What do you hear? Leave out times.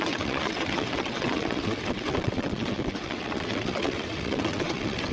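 DN iceboat sailing over ice at about 15–20 km/h: a steady rushing noise of the runners sliding on the ice and wind over the onboard camera.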